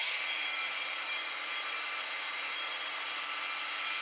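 Hikoki G3613DE cordless angle grinder's 36-volt brushless motor switched on with no disc fitted. It spins up within about half a second and then runs steadily at no load with a high whine.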